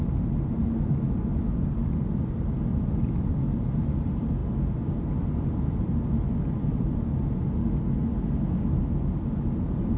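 Steady low rumble of a Mercedes-Benz car driving at an even speed, tyre and engine noise heard from inside the cabin.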